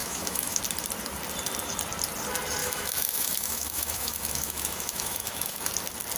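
Halved boiled eggs sizzling in hot oil in a frying pan, a steady crackle of small spattering pops.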